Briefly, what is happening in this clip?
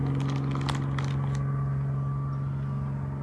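A steady low machine hum.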